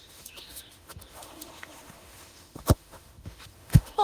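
Two short, sharp thumps about a second apart in the last second and a half, with faint bird chirps in the first second.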